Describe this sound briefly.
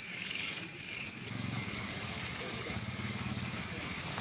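Night insects chirping: a high, steady trill in broken pulses, with a low rumble underneath.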